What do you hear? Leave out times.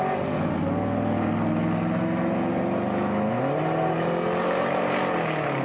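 Several Holden Commodore and HSV sedans lapping a race circuit, their engines accelerating hard with rising pitch, shifting up through the gears and dropping back for corners, one car overlapping another.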